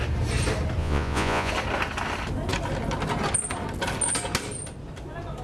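Indistinct background voices with handling clatter and clicks, and three short high chirps in the second half.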